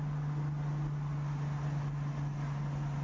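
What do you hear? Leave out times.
1966 Ford Mustang cruising at highway speed, heard from inside the cabin: a steady low engine drone over tyre and wind noise.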